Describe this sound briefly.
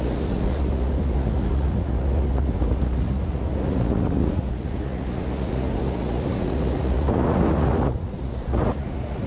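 Freefall wind rushing over a GoPro 360 camera's microphone.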